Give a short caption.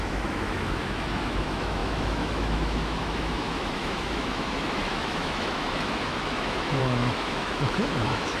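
Swollen beck in spate: fast-flowing water rushing steadily.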